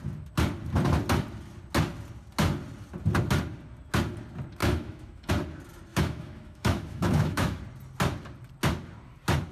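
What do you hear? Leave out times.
Blade of a Ridge Runner tactical hammer-axe chopping again and again into the corner of an upside-down sheet-metal filing cabinet.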